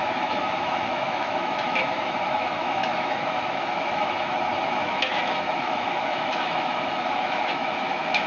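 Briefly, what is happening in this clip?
Thin potato slices deep-frying in hot oil in a wok.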